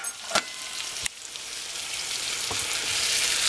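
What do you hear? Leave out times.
Ribeye steak and its juices sizzling on the hot plate of a George Foreman electric grill.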